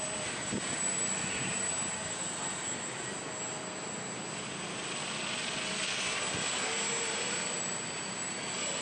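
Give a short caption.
Radio-controlled tricopter's electric motors and propellers whining in flight, the pitch wavering up and down as the throttle changes.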